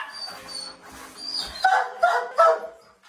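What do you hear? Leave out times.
Dogs barking and yipping.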